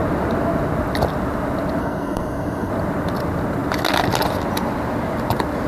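A few sharp clicks and light rattles of handled fishing gear, the loudest two close together a little past the middle, over a steady low background rumble.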